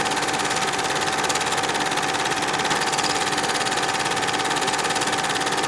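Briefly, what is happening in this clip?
Cine film projector running: a steady whirring with a high whine and the fast, even clatter of its film-advance mechanism.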